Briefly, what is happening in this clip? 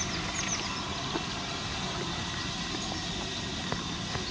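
Small birds singing with many quick, falling chirps, over a low steady rumble from a steam locomotive moving slowly tender-first out of a tunnel, with a few sharp clicks.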